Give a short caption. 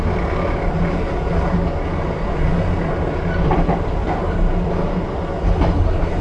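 KA Cikuray passenger train running along the rails, its wheels clacking over rail joints at irregular intervals over a steady low drone.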